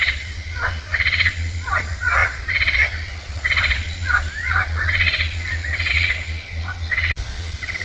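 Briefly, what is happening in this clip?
Frogs calling from the lake in a dense chorus of short, overlapping croaks, over a low steady rumble.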